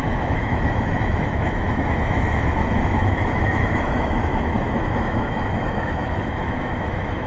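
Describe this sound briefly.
Double-stack intermodal freight train rolling past.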